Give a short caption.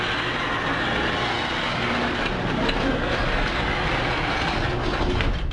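Garage door opener running as it raises the door: a loud, steady mechanical noise.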